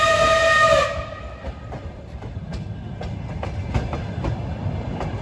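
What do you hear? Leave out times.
Soviet L-class (Л) steam locomotive pulling a passenger train out of the station, the running gear and carriages clattering and growing louder as the train draws near and passes.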